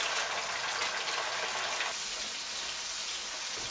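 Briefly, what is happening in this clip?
Whole shell-on shrimp deep-frying in a wok of hot oil.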